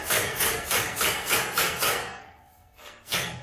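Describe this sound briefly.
Ball-peen hammer rapidly striking a sheet-metal car grille backed by a piece of metal, hammering out dents and taking down high spots.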